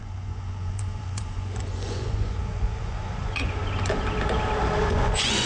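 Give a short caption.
Power drill driving screws to fasten an electrical box.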